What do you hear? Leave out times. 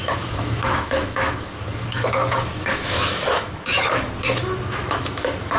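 Onions and tomato paste sizzling in a metal kadai while a spoon stirs them, scraping and clicking against the pan.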